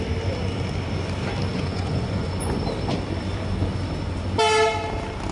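Passenger train running slowly with a steady low rumble of coaches on the rails. Near the end, one short train horn blast.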